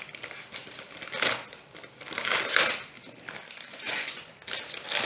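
A white butcher's bag wrapping meat crinkling and rustling as it is untied and pulled open by hand, in several separate bursts.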